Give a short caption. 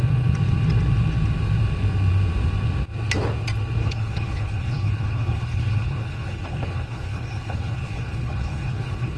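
Electric drill running steadily, its bit boring into an aluminium engine case to drill out a broken bolt.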